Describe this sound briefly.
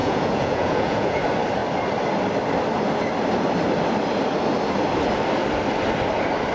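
Freight train wagons rolling past close by.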